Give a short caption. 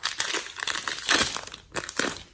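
Clear plastic wrapping crinkling and tearing as it is peeled off blocks of soft foam clay. The noise comes in irregular bursts, with a long quiet stretch early on.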